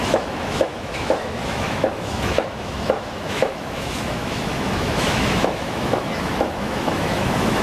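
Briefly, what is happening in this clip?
City street traffic with a tram rolling through the intersection.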